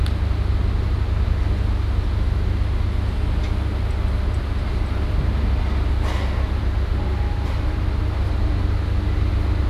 高雄火車站, 三民區 Kaohsiung City - Construction sound
At the station square, Construction sound